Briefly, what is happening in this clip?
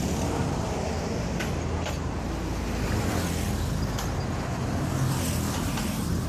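Steady, loud traffic noise from motor vehicles driving along a multi-lane highway.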